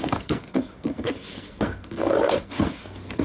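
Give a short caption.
Handling of a cardboard figure box and its plastic packaging: a plastic blister tray and plastic wrap crinkling and rustling, with scattered clicks and taps.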